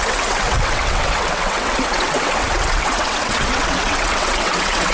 Soundscapes > Nature
Fern Canyon Babbling Brook in the Redwoods 2
A peaceful brook stream in the Redwoods National Park , Fern Canyon , California recorded on a Tascam D-05 field recorder
Stream, rushing, Brook, Natural, River, drip, Water, slosh, Nature, splash, Environment, Redwood, Roomtone, Redwoods, Canyon, Ambience